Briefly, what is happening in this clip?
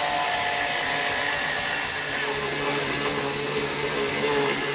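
Corded electric chainsaw running steadily with a constant motor whine as it cuts into the wooden cheek block of a Hammond organ keyboard.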